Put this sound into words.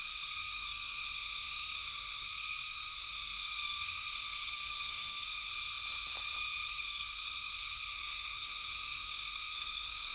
Soundscapes > Nature
Cicadas in Erawan Forest, Thailand (Feb 25, 2019)
Recording of intense cicada chorus in the forest of Erawan, Thailand. High-pitched insect sounds.